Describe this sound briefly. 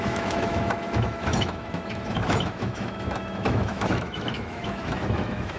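Garbage truck's hydraulics whining steadily over the running engine, the whine dipping briefly in pitch several times, while the automated arm lifts a green yard-waste cart and dumps it into the hopper. Knocks and clatter from the cart and arm, and dry grass and brush falling into the hopper.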